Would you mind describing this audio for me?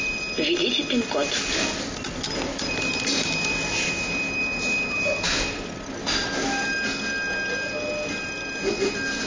russian atm usage